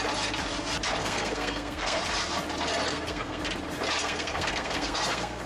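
Hyundai Robex 140W wheeled excavator at work, heard from inside the cab: the diesel engine and hydraulics run steadily while the bucket digs into soil and rock, with scattered knocks and clatter.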